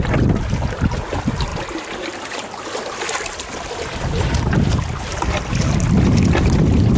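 Water rushing and splashing along a small plywood sailing hull and its PVC-pipe float as the boat moves, with wind buffeting the microphone; the low wind rumble grows loud near the end.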